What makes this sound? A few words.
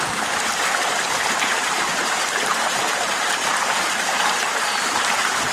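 noise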